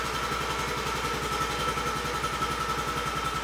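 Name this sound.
UTV engine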